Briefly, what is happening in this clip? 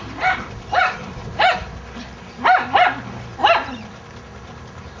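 A dog barking in play.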